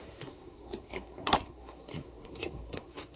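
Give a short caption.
Lathe running with a steady hum while sandpaper is held against the spinning grip, giving a rubbing hiss that comes and goes in stretches.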